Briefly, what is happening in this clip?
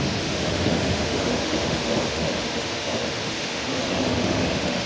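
Thunderstorm: thunder rumbling and rolling almost without pause over steady rain.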